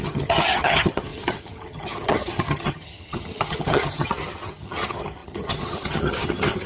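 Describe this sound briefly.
Cardboard trading-card hobby box being handled and opened: scattered taps, clicks and scrapes of cardboard against a wooden tabletop.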